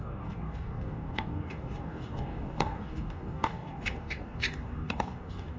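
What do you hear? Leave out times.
Pickleball paddles striking a plastic ball: sharp pocks, a dozen or so at irregular intervals and of varying loudness, over a steady low rumble.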